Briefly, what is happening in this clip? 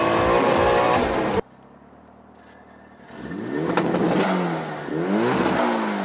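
Modified 2003 Mitsubishi Lancer engine pulling hard under acceleration, heard from inside the cabin.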